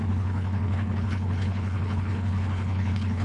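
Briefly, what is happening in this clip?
John Deere tractor engine running at a steady pace while pulling a corn planter across the field, a constant low drone.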